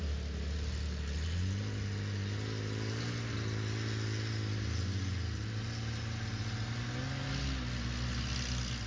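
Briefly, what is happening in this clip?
Historic rally car engines revving and accelerating as cars pass one after another on a snowy special stage, the engine pitch rising and falling with each gear and throttle change.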